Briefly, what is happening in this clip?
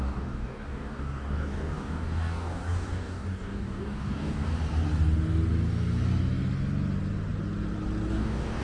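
Road traffic passing close by, a steady rumble of engines and tyres.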